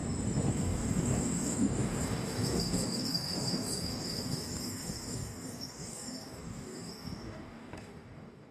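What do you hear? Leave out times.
Circumvesuviana electric commuter train rolling past, its steel wheels squealing in high, wavering tones over a low rumble and clatter from the track.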